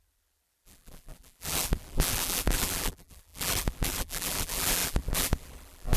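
Crackling, rustling noise picked up by a desk microphone, full of sharp clicks. It starts faintly about half a second in, grows dense, and cuts off suddenly shortly before the end.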